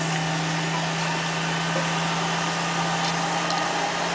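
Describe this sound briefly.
A steady low hum, like a motor running at idle, over a constant background rush.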